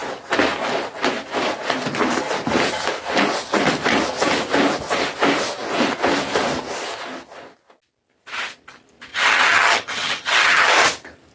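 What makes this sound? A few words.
brush scrubbing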